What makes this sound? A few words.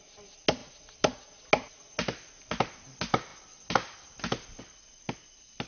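wood pounding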